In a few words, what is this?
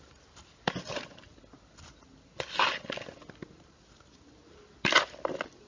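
vegetables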